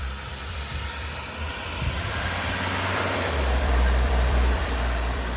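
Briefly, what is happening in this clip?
A 1979 Mercedes-Benz 300SD with its 3.0-litre turbo-diesel inline-five drives past.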